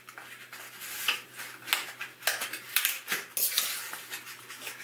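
Scissors snipping at a long, narrow cardboard box, then the box handled on a table: a string of sharp clicks and scrapes.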